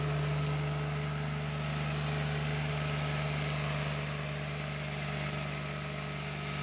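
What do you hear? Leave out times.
John Deere 5039D tractor's three-cylinder diesel running steadily and hard under load as it drags a disc harrow through dry soil.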